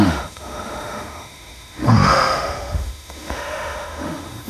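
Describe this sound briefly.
A man's vocal effort sounds.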